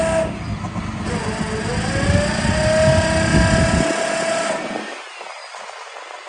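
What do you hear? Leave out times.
6.7L Cummins diesel engine of a Freightliner M2 digger derrick truck running under load.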